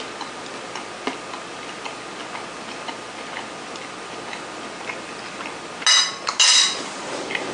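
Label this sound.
dishes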